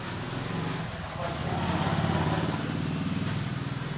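A road vehicle's engine running, a low steady hum that grows louder about one and a half seconds in and then eases slightly: passing street traffic.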